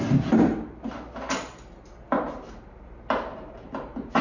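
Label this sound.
microwave installation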